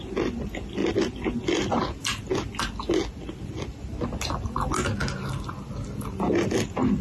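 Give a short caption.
Close-miked crunching and chewing of spicy papaya salad with raw vegetables such as long beans: repeated sharp, crisp crunches coming in bursts.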